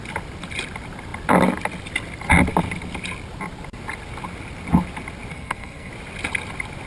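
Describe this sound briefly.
Kayak paddling: occasional knocks and splashes of the paddle near the hull.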